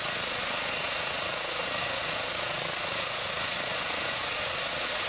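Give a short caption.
Eurocopter EC135 twin-turbine helicopter running on the ground with its main rotor turning. It gives a steady high turbine whine over a constant rush of rotor and engine noise, with no change in power.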